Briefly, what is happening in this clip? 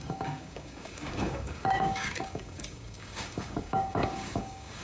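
Dishes and cooking utensils clinking and knocking against one another in an irregular series of sharp strikes, some ringing briefly, as stir-fried chicken and vegetables are ladled from a pot onto a china plate.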